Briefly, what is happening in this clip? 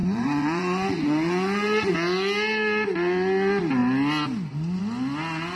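Engine of a modified, fast ride-on lawn mower revving up and down over and over as it is driven hard across grass.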